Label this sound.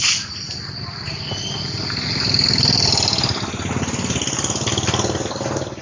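insects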